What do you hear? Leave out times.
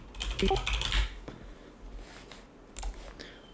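Computer keyboard being typed on in several short bursts of quick keystrokes, with pauses between them.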